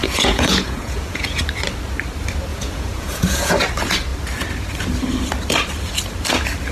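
Tarot cards being handled off-camera: a few soft clicks and rustles at intervals, heard over a faint low hum.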